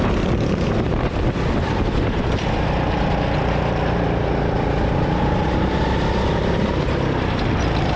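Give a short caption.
Go-kart engine heard onboard at racing pace, its pitch climbing as the kart accelerates and dropping when it slows.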